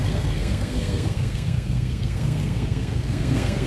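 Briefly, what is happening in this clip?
Small waves breaking and washing up on a sandy beach.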